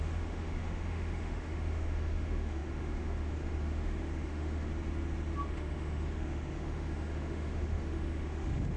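Jeep engine running steadily, a deep even drone.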